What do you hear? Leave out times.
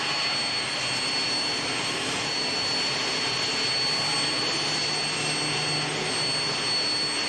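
Steel-bar induction heating and quenching line running: a steady, unbroken industrial din with a constant high whine over it.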